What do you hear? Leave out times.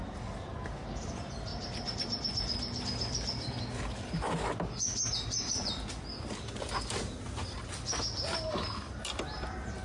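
Small birds chirping in quick, repeated high notes, in two spells, over a steady low hum.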